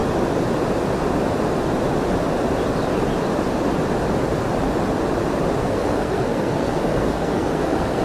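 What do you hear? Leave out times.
Steady rushing of creek water running over a shallow rocky riffle, an even, unbroken wash of sound.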